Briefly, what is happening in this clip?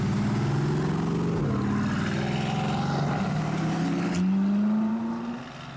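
Mercedes-AMG GT R's twin-turbo V8, fitted with catless Renntech downpipes, accelerating hard through a roundabout and away, its revs climbing and dropping through several gear changes.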